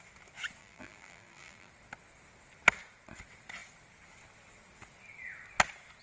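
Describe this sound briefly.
Chopping with a blade.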